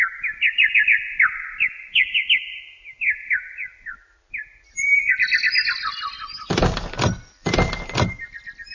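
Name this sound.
bird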